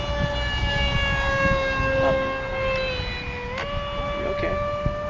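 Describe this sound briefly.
A foam RC F-15 model's electric motor whines as it flies overhead. Its pitch sags slowly.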